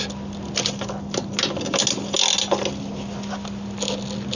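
Ratchet wrench clicking as a T40 Torx pinch bolt on a motorcycle exhaust clamp is undone: irregular clicks and small metal knocks, busiest about two seconds in, over a faint steady hum.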